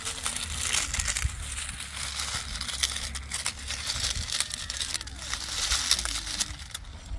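Dry fallen leaves rustling and crackling as they are scooped up by hand from stony ground.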